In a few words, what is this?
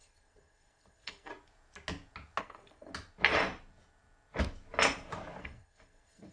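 hand saw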